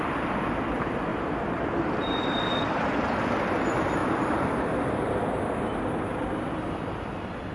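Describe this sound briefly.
Road traffic: cars and vans passing close by, their tyre and engine noise swelling and easing as each goes by.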